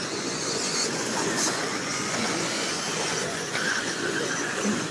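1/10-scale electric 2WD RC buggies (17.5 class) racing on a dirt track: a steady hiss of electric motors and tyres on the dirt.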